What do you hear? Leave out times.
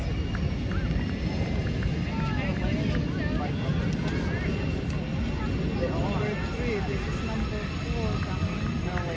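US Navy Blue Angels F/A-18 jet taxiing, its turbofan engines giving a steady low rumble with a high, slowly falling whine. Indistinct crowd chatter runs underneath.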